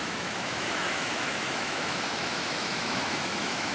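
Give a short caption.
Sea surf washing steadily against a rocky shore, with wind buffeting the microphone.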